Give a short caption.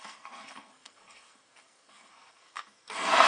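Electric drill with a hole saw boring through a plastic bucket and its styrofoam liner, a rasping whine over the motor.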